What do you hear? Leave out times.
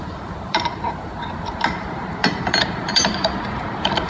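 Scattered sharp metal clinks and clicks of spanners on the router spindle's collet nut and tools being handled during a manual tool change.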